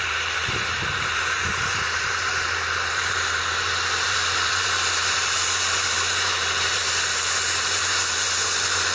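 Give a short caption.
Valtra T151's 6.6-litre six-cylinder diesel engine running steadily.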